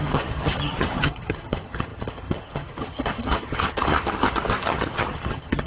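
Footsteps crunching on a loose gravel path in a steady walking rhythm.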